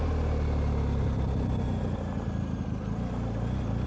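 BMW R1250GS Adventure's boxer-twin engine running at low road speed, a steady low engine note that blurs for a couple of seconds in the middle and steadies again near the end.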